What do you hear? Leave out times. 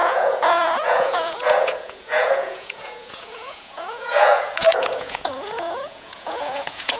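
An animal whining in a series of short, wavering cries.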